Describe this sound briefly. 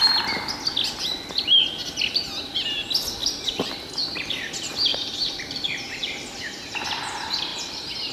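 Small songbirds singing and chirping together in woodland, many quick, high, overlapping calls throughout.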